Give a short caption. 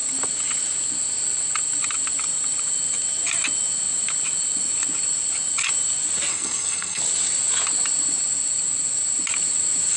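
Insects keeping up a steady high-pitched buzz, with scattered sharp clicks and rustles from hands working a seedling in its plastic polybag.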